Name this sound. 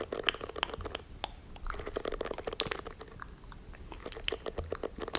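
hairbrush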